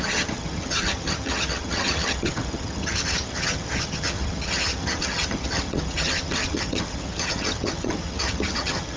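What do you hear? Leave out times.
A pen scratching across paper in quick, irregular strokes as a line of words is written out by hand.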